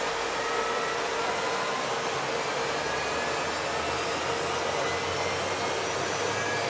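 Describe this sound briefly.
Mil Mi-8 helicopter turbines during start-up, heard inside the cockpit.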